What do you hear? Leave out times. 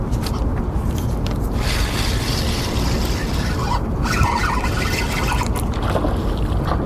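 Wind rumbling on the microphone and water lapping against a small boat's hull.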